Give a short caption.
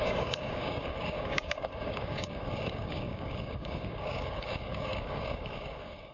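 Steady wind and road rush on a GoPro in its housing, riding along on a road bike at speed, heavy in the low end.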